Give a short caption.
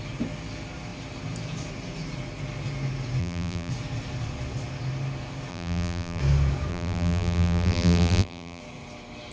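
Low background rumble with a steady hum and no speech.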